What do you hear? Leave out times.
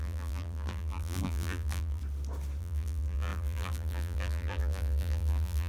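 Dog panting in short breaths, over a steady low hum.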